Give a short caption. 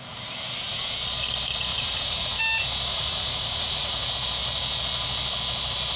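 IBM Travelstar DHAA-2405 2.5-inch hard drive powering up.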